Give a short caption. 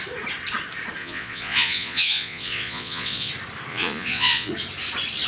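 A flock of parrots in an aviary calling: many short, high-pitched squawks and chirps overlapping, with hardly a break.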